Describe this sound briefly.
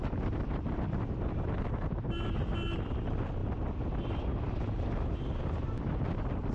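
Steady wind rush on the microphone, with motorcycle engine and road noise, while riding through town traffic.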